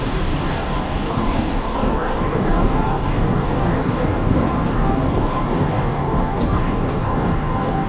Is this a livestock trailer ? No no no ! This is a normal train on saturday, where scouts are playing loudly !